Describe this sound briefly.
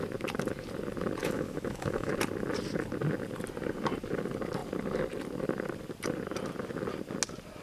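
Close-miked eating sounds: chewing and biting on braised kimchi and pork belly, with sharp clicks of utensils against the dishes.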